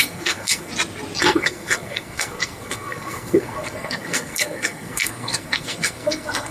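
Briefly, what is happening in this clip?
Eating sounds: a person mixing rice and chicken gizzard curry with the fingers and chewing mouthfuls of it, a string of irregular wet clicks and mouth smacks.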